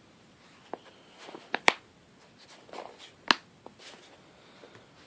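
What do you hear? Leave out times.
Plastic first-aid kit case being handled, closed and latched: sharp plastic clicks and knocks over faint rustling.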